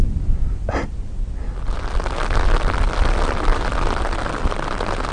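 Rain pattering on an open umbrella overhead: a dense spatter of small drop hits that sets in about two seconds in, over a low rumble. Before it, one short breath.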